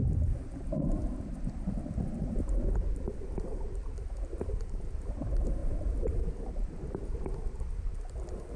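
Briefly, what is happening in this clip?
Water noise heard from underwater: a continuous muffled low rumble and sloshing, swelling now and then.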